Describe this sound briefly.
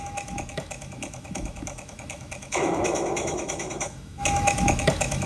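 Rapid, irregular clicking like typing on a keyboard.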